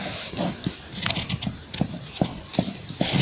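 Pencil drawing on paper: faint scratching with light, irregular ticks and taps as the lead moves across the page.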